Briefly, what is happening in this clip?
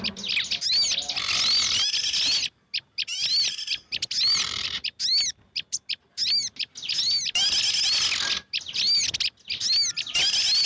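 Bird-lure recording mixing the calls of several small songbirds (prenjak, ciblek, sirtu and sogok ontong): rapid, high, repeated chirps in dense, loud runs broken by short gaps.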